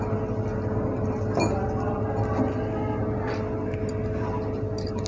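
Hand squeezing and mixing damp poha, besan and chopped onion in a glass bowl, a soft steady squelch with a sharp clink against the glass about one and a half seconds in and a few light clicks near the end.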